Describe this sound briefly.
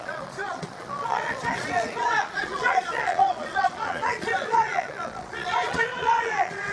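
Players' and spectators' voices shouting and calling across a football pitch.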